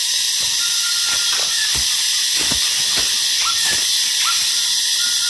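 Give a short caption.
Steady high drone of rainforest insects, with short faint chirps now and then. A few sharp clicks and snaps break through.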